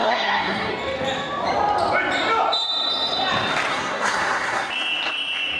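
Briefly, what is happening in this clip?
Basketball bouncing and dribbling on a wooden gym floor amid players' and spectators' shouts, all echoing in a large hall.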